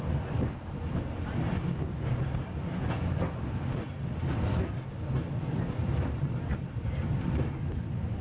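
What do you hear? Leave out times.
Peak Tram funicular car running down its track, a steady low rumble of the car on the rails with a few faint wheel clicks.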